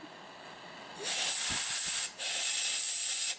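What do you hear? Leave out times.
Compressed-air blow nozzle hissing in bursts into the lid hole of a mason-jar pulse jet, feeding it air to get it running.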